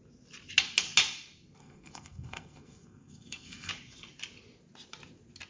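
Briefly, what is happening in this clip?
Plastic parts of a Sony RM-GD016 TV remote clicking and scraping as they are handled and fitted back together.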